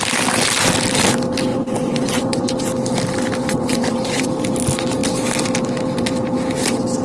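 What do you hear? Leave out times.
Packaging being handled and opened.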